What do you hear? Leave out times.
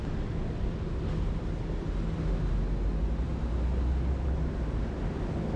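Steady low rumble of road traffic and city ambience, giving way to the hum of an MRT station entrance.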